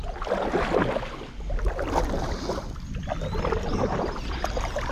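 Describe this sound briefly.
Kayak paddle dipping and splashing in water, with repeated strokes, over a low rumble of wind on the microphone.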